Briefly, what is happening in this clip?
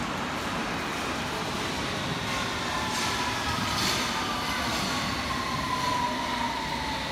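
London Underground S7 Stock trains.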